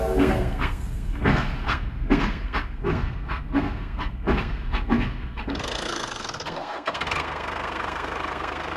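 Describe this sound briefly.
Small toy motor running.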